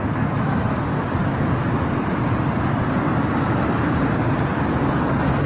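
Steady city traffic noise: a continuous hum of distant cars, with no single vehicle standing out.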